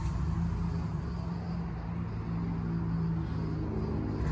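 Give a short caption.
GMC Sierra V8 exhaust running with a deep rumble through a newly fitted aftermarket muffler, with all three catalytic converters still in place.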